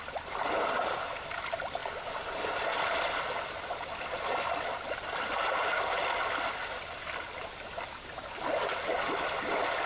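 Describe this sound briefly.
African bush elephants splashing and sloshing as they roll and wallow in a shallow waterhole: irregular swells of churning water.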